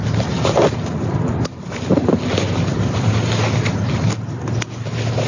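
Padded fabric carry wrap rustling and scraping as it is rolled around a folded camp chair, with its webbing straps pulled tight and buckled, giving short scrapes and clicks. Underneath is a steady low rumble.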